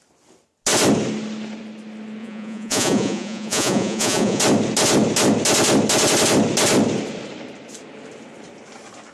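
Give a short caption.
Close-range rifle fire echoing in a concrete room.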